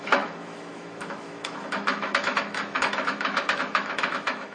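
Metal scroll chuck for a wood lathe being handled: a sharp knock just after the start, then a rapid run of light ratchet-like clicks, several a second, from about two seconds in until near the end.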